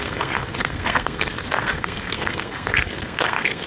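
Footsteps of a person walking, a couple of steps a second.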